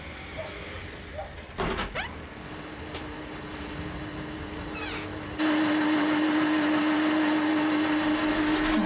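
Kitchen blender running, blending a smoothie: a steady motor whine that starts loud and sudden about five and a half seconds in. A few knocks sound about one and a half seconds in.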